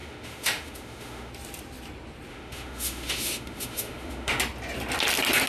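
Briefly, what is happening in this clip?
Irregular clicks, knocks and rattles of hands working on parts of an opened LED TV's backlight assembly.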